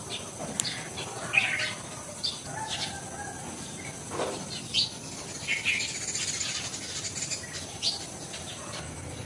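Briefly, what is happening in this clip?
Birds chirping in short high calls.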